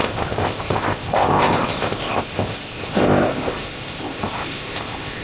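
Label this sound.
hand tools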